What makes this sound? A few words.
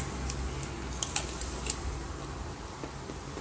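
chewing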